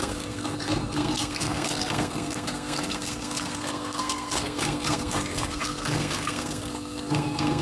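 Silicone whisk stirring hot chicken broth in a metal saucepan as sifted toasted flour is whisked in: soft liquid swishing with many irregular light clicks and taps. A faint steady hum runs underneath.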